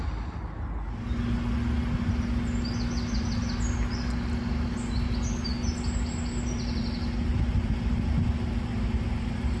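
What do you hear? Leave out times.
Wind rumbling on the microphone.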